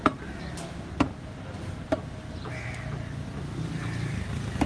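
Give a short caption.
Butcher's cleaver chopping beef on a round wooden chopping block.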